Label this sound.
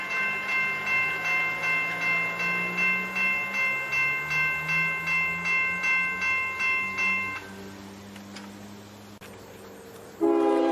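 train horn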